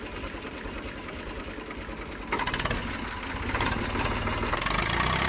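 Eicher 485 tractor's diesel engine running at idle with a fast, even knock, with two brief clatters about two and a half and three and a half seconds in. Near the end the revs rise and the engine gets louder.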